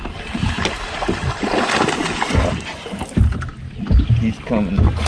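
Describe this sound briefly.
A hooked bass being reeled in and landed from a boat deck: water splashing and handling noises.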